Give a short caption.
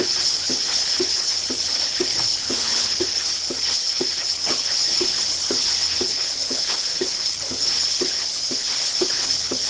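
Lely Astronaut 4 robotic milking machine milking a cow: a steady hiss of vacuum air over a low hum.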